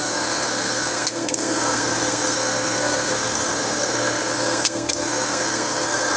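Air compressor running steadily while compressed air hisses through the hose chuck into a flat, long-parked car tire as it inflates. The hiss breaks off briefly about a second in and again about four and a half seconds in.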